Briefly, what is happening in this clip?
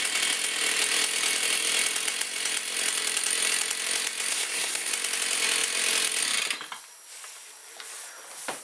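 Stihl MS 290 two-stroke chainsaw started on choke: several pulls of the starter cord.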